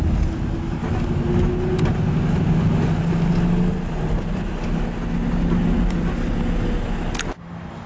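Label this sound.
car engine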